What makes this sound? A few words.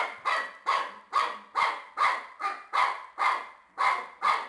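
dog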